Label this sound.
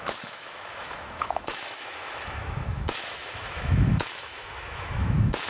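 rifle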